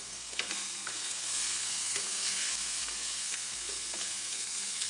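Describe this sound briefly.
Diced chicken sizzling in oil in a nonstick skillet, stirred and scraped around with a wooden spatula.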